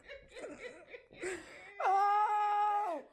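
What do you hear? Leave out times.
Women laughing.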